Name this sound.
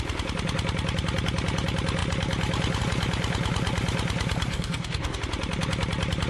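diesel engine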